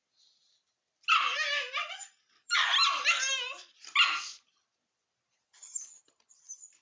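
Small terrier barking in play during a tug-of-war over a toy: three loud bouts, each up to about a second long, with a wavering pitch, followed by fainter sounds near the end.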